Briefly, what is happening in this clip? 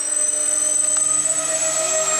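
Electric ducted fans of an RC C-141B Starlifter model jet whining as the plane flies in low.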